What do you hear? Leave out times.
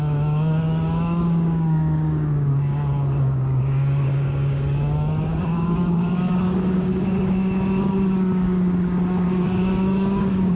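IAME Leopard 125cc two-stroke TaG kart engine at full race running, heard from the driver's seat, its pitch climbing and falling continuously as the kart accelerates down the straights and lifts for corners.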